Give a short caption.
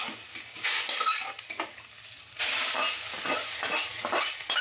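Steel spatula scraping fried moong dal out of a black karai into a pot of hot water, in many quick scrapes against the pan, with a few longer stretches of hiss.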